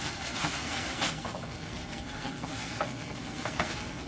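Thin plastic bag crinkling and rustling as hands untie its knot, with a few sharper crackles.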